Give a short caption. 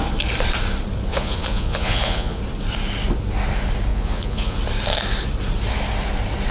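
A plastic bottle and bubble wrap handled in a basin of water: quiet scattered clicks, crinkles and small splashes.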